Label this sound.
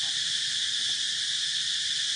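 insects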